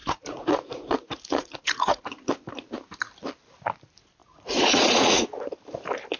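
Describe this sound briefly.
Close-miked chewing of crunchy aged kimchi and thick, creamy stir-fried ramen, with steady wet crunches and mouth clicks. About five loud slurps of noodles break through at intervals.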